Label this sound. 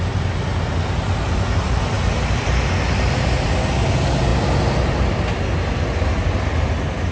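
truck engine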